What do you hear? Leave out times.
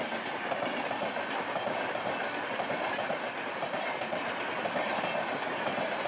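An express train of LHB coaches passing close at speed: a loud, steady rolling rush with rapid clickety-clack of the wheels over the rail joints.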